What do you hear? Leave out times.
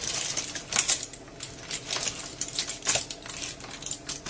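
Cooked, opened clam shells clicking and clattering against each other and the non-stick frying pan as they are stirred with a plastic spatula: many light, irregular clicks.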